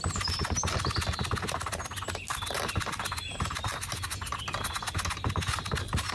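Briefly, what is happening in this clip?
Kitchen sponge dabbed again and again onto a stretched canvas, a quick run of soft taps and pats.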